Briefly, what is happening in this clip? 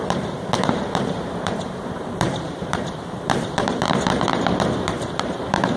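Aerial fireworks display.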